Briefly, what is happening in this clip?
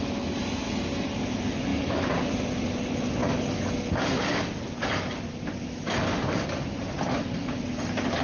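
CAT 320D L excavator's diesel engine running steadily under load as the bucket digs into landslide soil and debris.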